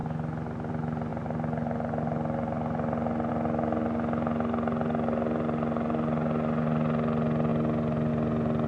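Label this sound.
helicopter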